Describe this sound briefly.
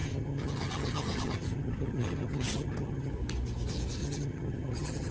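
A black felt-tip marker scratching on paper in short, irregular strokes.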